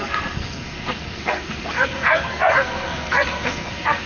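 Doberman dog giving a run of short, high yips and whines, about six of them in the second half.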